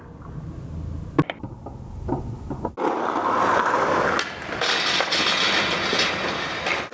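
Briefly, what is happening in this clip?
Street skateboarding on concrete and metal rails: polyurethane wheels rolling, with several sharp clacks of the board popping, landing and slapping the ground.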